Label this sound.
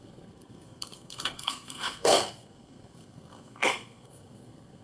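taps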